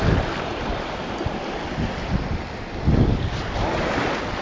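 Lake waves washing against a rocky shoreline in a steady rush, swelling a little about three seconds in, with wind buffeting the microphone.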